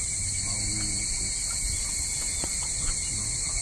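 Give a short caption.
A night chorus of crickets and other insects trilling steadily and without a break.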